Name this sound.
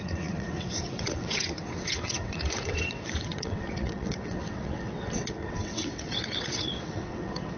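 plastic bag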